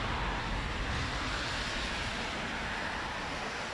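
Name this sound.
wind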